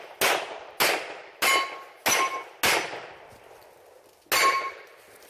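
Pistol shots fired at steel targets: five shots in quick succession about 0.6 s apart, then a pause and one more. Several shots are followed by a brief ring of struck steel, the sign of a hit.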